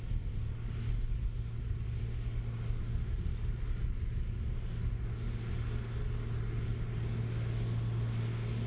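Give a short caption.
Diesel engine of a loaded tracked dumper working through deep mud, a steady deep drone.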